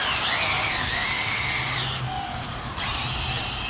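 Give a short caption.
Arrma Felony RC car's twin brushless electric motors whining, the pitch rising and falling again and again as the car speeds up, slows and drifts, with its tires scrubbing and sliding on asphalt.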